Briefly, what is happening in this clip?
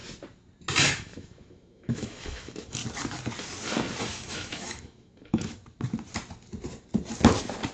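Cardboard shipping box being opened: scissors cutting the packing tape, tape tearing away and the cardboard flaps rustling and scraping, in irregular bursts with a few sharp knocks.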